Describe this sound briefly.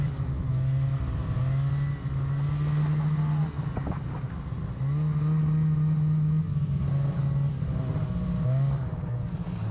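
Snowmobile engine running hard under throttle.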